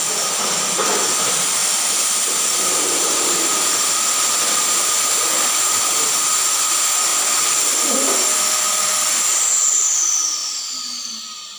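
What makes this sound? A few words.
vacuum cleaner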